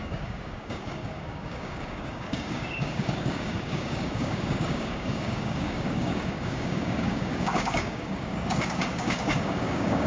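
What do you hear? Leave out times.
Taiwan Railways EMU500 electric multiple-unit commuter train approaching and pulling into the station, its rumble growing steadily louder.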